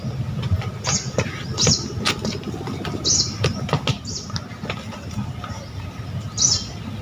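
Footsteps and rustling in dry fallen leaves as sticks of firewood are picked up off the ground, with a couple of sharp twig snaps. A bird chirps briefly about four times.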